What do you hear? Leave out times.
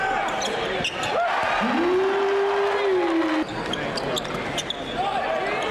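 Basketball game sound: a ball dribbling on a hardwood court with short clicks and knocks, over the steady chatter of an arena crowd.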